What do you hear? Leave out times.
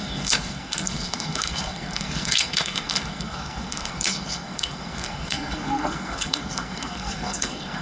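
Brittle tamarind pod shells cracking and snapping as they are peeled by hand, a scatter of sharp clicks.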